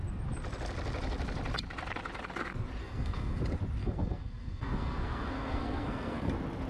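Street noise while riding a mountain bike through city traffic: a steady low rumble of traffic and rolling tyres with a few small clicks.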